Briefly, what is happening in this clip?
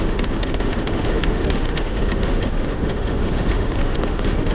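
Hero Xpulse 200 single-cylinder motorcycle being ridden in heavy rain: a steady, loud rush of wind and road noise on the microphone with the engine running underneath, unchanging throughout.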